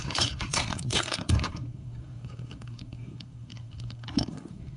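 Wooden toy train engines and track being handled: a quick run of about six sharp wooden clacks in the first second and a half, then a single knock about four seconds in, over a low steady hum.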